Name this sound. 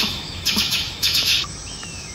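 animal calls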